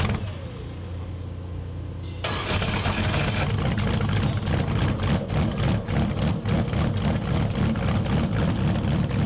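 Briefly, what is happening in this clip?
A 1967 Ferrari 330 P3/4's V12 engine being started. Over a steady low hum there are three short bursts of starter cranking.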